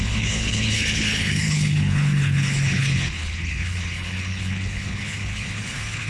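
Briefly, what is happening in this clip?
Boeing 737-800's CFM56 jet engines at takeoff power on the takeoff roll, heard from beside the runway.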